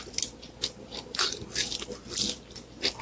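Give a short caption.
A person biting and chewing fried chicken: faint, irregular crunches and clicks from the breaded crust.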